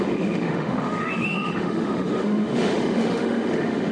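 Hulk roller coaster in motion: a loud, steady rumble of the train with wind rushing over the microphone. Riders scream briefly about a second in.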